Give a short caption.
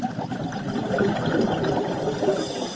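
A scuba diver breathing through a regulator underwater: a slow cycle of bubbling rumble and a short high regulator hiss, five breaths in all.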